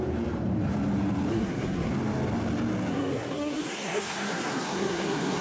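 Several dirt-track race trucks' engines running as the pack passes, pitches rising as they pick up speed from about two and a half seconds in, with a burst of hiss about three and a half seconds in.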